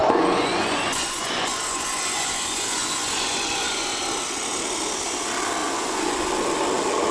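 HiKOKI abrasive cut-off saw running at full speed, its cutting disc grinding through steel angle iron in a steady, harsh screech. The disc bites into the steel about a second in, and the cut goes on without a break.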